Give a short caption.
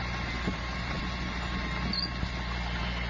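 Komatsu D21P crawler bulldozer's diesel engine running steadily.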